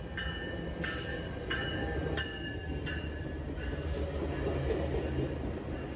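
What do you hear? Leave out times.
A Metrolink bilevel commuter train approaches and rolls by at the platform.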